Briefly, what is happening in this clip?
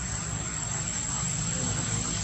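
Insects droning steadily in the forest, with a thin high whine.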